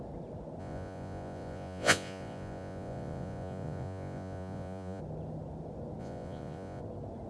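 Golf club striking a golf ball off turf in a single full swing: one sharp crack about two seconds in, over steady low background noise. A faint low drone follows for a few seconds.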